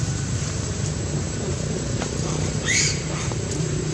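A baby macaque gives one short, high squeal about three seconds in, over a steady low rumble.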